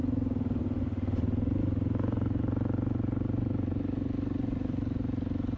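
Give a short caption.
Dirt bike engine running steadily under way.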